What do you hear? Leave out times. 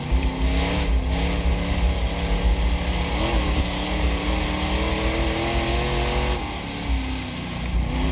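Midwest Modified dirt-track race car's V8 engine heard from inside the car at race pace.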